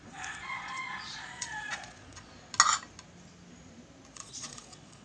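A rooster crowing once, a single call of about a second and a half whose pitch drops at the end. About halfway through there is one sharp tap, the loudest sound.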